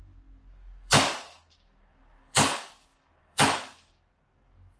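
Tokyo Marui Hi-Capa 5.1 D.O.R. gas blowback airsoft pistol firing three shots at a BB trap target: sharp cracks about a second in, then two more about a second apart, each with a short ringing tail.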